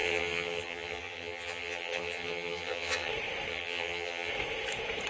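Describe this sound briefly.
Rain and wind on the camera's housing.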